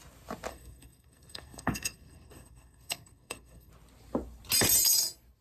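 Metal tin snips and a brass strip being handled on a workbench: scattered clicks and taps, with a short metallic clatter about four and a half seconds in.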